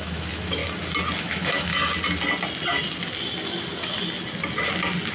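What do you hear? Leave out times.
Fish steaks sizzling in hot oil in a steel karahi, with a metal spatula scraping and clinking a few times against the pan and a steel bowl as the fried pieces are lifted out.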